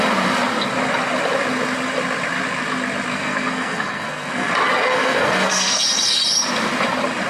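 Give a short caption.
Off-road 4x4 engine running under load, its pitch rising and falling, with a continuous noise of tyres working through rough terrain.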